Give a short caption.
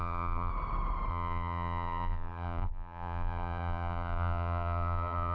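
Vaterra Glamis Uno RC buggy's electric motor whining at speed.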